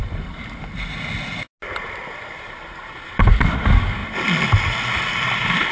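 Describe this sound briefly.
Scuba diver breathing underwater through a regulator: irregular bursts of exhaled bubbles gurgling and rumbling.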